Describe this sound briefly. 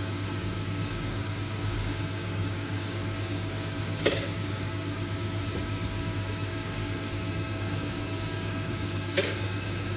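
Hand tools and steel cap screws click and knock as the bolts holding the nose cap of a Haas VF3 spindle are undone and set down on a metal bench.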